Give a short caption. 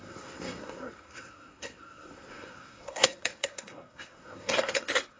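Scattered sharp metallic clinks and clanks.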